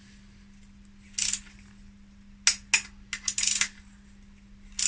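Torque wrench and socket working the new torque-to-yield connecting-rod cap bolts of a BMW M52B30 engine's bottom end: a handful of short, sharp metallic clicks and clinks.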